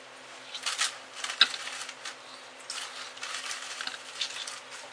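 A metal spoon scraping ripe avocado flesh out of its skin: a run of short, soft scrapes and clicks, over a faint steady low hum.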